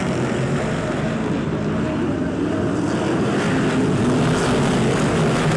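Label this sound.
stock car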